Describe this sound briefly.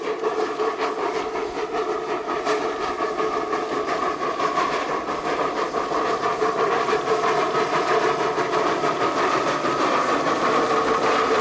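Narrow-gauge steam locomotive working a train, with a rapid, even beat of exhaust chuffs and steam hiss. It grows steadily louder as the engine approaches.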